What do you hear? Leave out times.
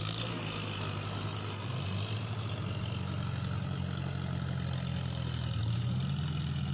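Engine of an off-road 4x4 running close by under throttle.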